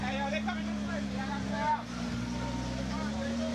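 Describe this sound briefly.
McLaren P1's twin-turbo V8 running at low revs as the car creeps forward at walking pace, its pitch stepping up and down slightly a few times. Crowd voices chatter over it.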